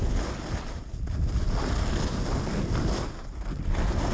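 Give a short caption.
Skis hissing and scraping over packed snow on a fast downhill run, mixed with wind rushing over the camera microphone.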